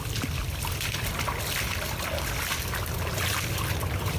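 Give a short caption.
Footsteps of hikers and a dog splashing through shallow water on a flooded trail, over a steady low rumble.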